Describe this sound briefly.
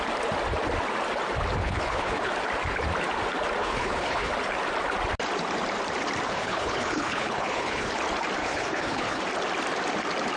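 Shallow river water flowing steadily over stones and through a woven bamboo fish trap, a continuous rush of water.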